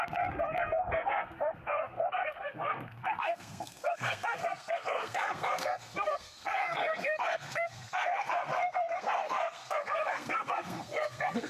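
Several dogs barking and yelping at once, rapid overlapping high-pitched calls that keep up without a break.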